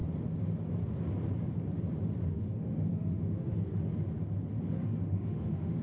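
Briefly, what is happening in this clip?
Car driving on a sandy, unpaved desert track, heard from inside the cabin: a steady, loud low rumble of engine and tyres.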